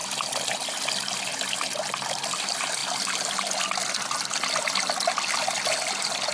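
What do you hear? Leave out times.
Water running steadily from the spout of a stainless-steel dog water fountain bowl, splashing as a dog drinks from it. A few short knocks sound over it.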